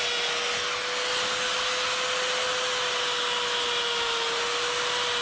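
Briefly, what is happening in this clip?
Electric die grinder spinning a flame-shaped burr, a steady high whine, carving lines into wood.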